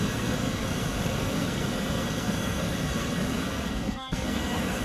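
Hot-air balloon propane burner firing in a long, steady roar that cuts out very briefly about four seconds in and then carries on.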